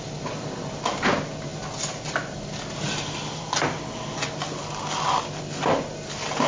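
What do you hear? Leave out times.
Kitchen handling sounds: cling wrap pulled from its box with crinkling, and several sharp knocks as things are set down on the stone countertop.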